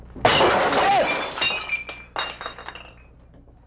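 Glass shattering: a sudden loud crash about half a second in, followed by pieces of glass clinking and tinkling as they fall and settle over the next two seconds.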